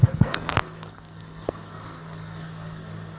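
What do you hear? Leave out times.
Steady low hum of a small motorboat's engine running out on the water.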